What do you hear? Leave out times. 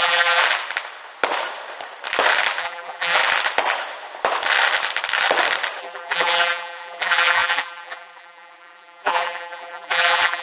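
Fireworks display.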